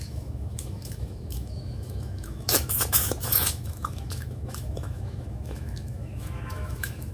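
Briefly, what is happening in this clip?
Close-miked chewing of rice and fish-head curry eaten with the fingers, with irregular sharp wet clicks and crunches, and fingers scraping the brass plate, over a low steady hum.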